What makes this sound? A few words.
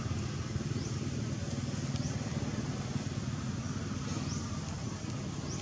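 ambient noise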